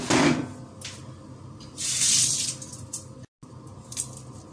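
Stainless steel pot of chicken in adobo sauce being handled: a sharp knock about a third of a second in, then a brief splashy swish of liquid about two seconds in.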